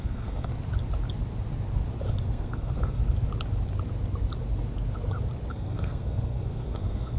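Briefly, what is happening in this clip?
Small scattered clicks and rustles of a raccoon foraging and eating in grass.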